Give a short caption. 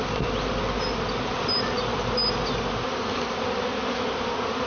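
Honey bees buzzing in a steady hum around their opened colony in a wall void, with a few short high chirps now and then.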